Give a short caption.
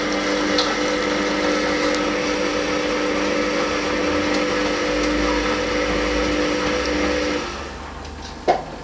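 Front-loading washing machine mid-wash: water and laundry sloshing in the turning drum over a steady motor hum.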